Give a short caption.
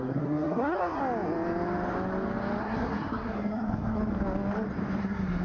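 Several motorcycle engines running together on the move, their revs climbing and falling through the gears.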